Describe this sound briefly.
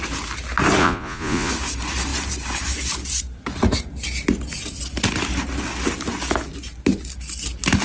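Fresh gym chalk mixed with lots of glitter being crushed and rubbed between the hands, a continuous gritty crunching with frequent irregular sharp crackles as crumbs and powder fall through the fingers.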